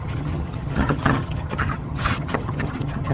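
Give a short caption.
Raccoon pawing at an empty clear plastic clamshell box on wooden deck boards: scattered light scrapes, clicks and rattles of the plastic.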